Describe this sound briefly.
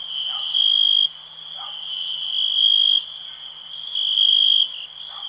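Night chorus of crickets chirping in steady repeating high pulses, with scattered frog calls lower down.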